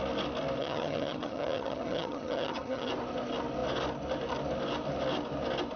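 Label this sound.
milling machine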